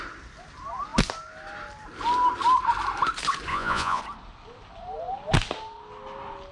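Two sharp snaps from a rubber-band slingshot being shot, about four seconds apart. Short whistled bird calls that rise and fall come between and after them.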